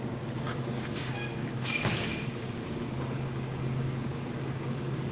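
Garbage truck's engine running steadily, with two short air-brake hisses about one and two seconds in, the second louder.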